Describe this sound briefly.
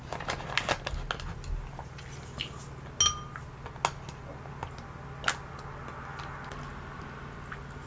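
Close-miked eating sounds of steamed dumplings: bites, wet chewing and many sharp clicks, over a steady low hum.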